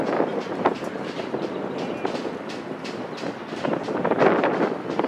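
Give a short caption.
Outdoor lacrosse game sound: a steady rushing noise with distant voices of players and a scatter of sharp clacks, typical of sticks checking and hitting.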